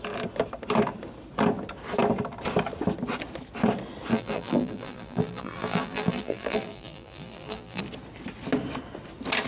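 Plastic intake manifold being worked loose and lifted off the engine: a run of irregular clicks, knocks and rattles, the loudest near the end.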